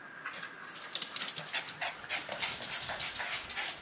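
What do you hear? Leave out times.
Recorded thirteen-lined ground squirrel calls playing from a laptop speaker.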